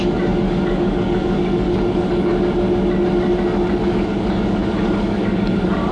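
Steady drone of a ship's engines and machinery: an unbroken hum with a couple of constant low tones over a rushing noise.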